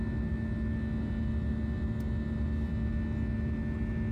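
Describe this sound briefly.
Steady jet engine and airflow noise inside the cabin of a Boeing 737 climbing after takeoff: a constant low rumble with a steady hum and a higher whine held over it.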